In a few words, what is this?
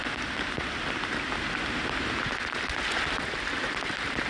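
rain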